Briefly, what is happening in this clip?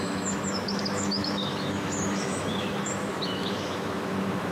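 Small birds chirping and singing in short, frequent phrases over a steady low outdoor background hum.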